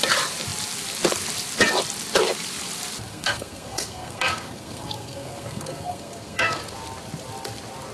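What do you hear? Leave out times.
Rice frying and sizzling in a metal wok while a metal ladle stirs and scoops it, with repeated sharp clanks of the ladle against the pan.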